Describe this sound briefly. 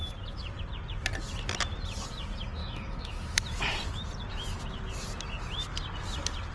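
Birds chirping over and over in short rising and falling notes, over a steady low rumble, with a few sharp clicks.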